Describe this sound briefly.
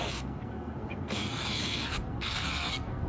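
Aerosol spray can hissing in about four short bursts as it sprays lettering onto a car window.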